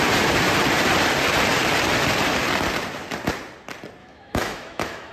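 Firecrackers going off in a rapid, continuous crackle that thins out about three seconds in to a handful of separate sharp bangs.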